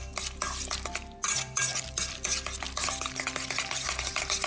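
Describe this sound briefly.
Chopsticks stirring seasoned minced pork and chopped celery wonton filling in a stainless steel bowl. They clack quickly and irregularly against the metal bowl, with the wet squelch of the meat mixture.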